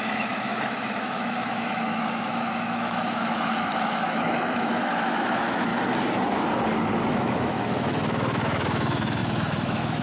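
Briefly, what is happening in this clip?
Road traffic: a steady background of vehicle noise, with three louder vehicles passing, each swelling and fading.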